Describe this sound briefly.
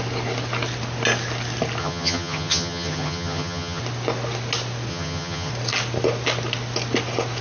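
Person eating close to the microphone: irregular crisp bites and crunches with chewing, from fried sour fish, papaya salad and fresh raw greens eaten by hand, over a steady low hum.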